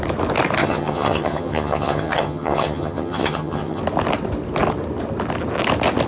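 School supplies such as markers, crayons and glue sticks being handled and packed back into a pencil case: irregular clicks and crinkling rustles, with a sharper click about two and a half seconds in.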